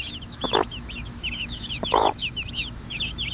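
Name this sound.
chicken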